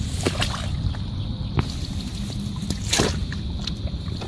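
Hands squelching and sloshing through wet mud and shallow water, with a few short wet splats scattered through, the largest about three seconds in.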